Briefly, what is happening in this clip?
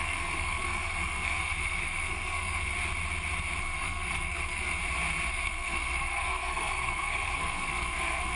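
Motorcycle cruising at steady road speed, its engine running under a heavy, constant wind rumble on the bike-mounted camera's microphone.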